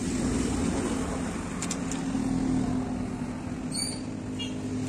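Street traffic noise: a motor vehicle engine running close by with a steady low hum. A few short clicks and a brief high chirp about four seconds in.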